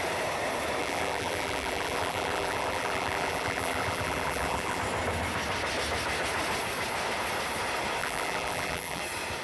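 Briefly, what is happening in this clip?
A train passing close by.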